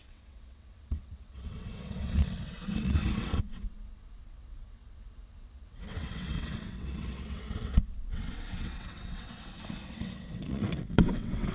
Sound effects > Human sounds and actions
Wood Scrape Floor
Dragging wooden picture frame on the floor, used to mimic sound of wooden cross. Recorded on AT2020 Condenser
drag, floor, scrape, wood